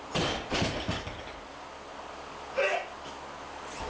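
A 150 kg barbell loaded with rubber bumper plates bouncing and rattling to rest on the floor after being dropped from an overhead snatch, several clanks in the first second and a half. A short vocal sound from the lifter about three seconds in.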